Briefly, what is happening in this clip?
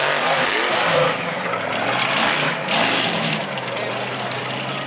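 Mud truck engine revving hard, its pitch climbing and dropping again and again.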